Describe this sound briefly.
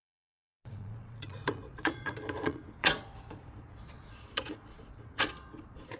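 Metal parts of a table saw clicking and clinking as a riving knife is handled and fitted onto its mounting beside the blade by hand. A handful of sharp knocks.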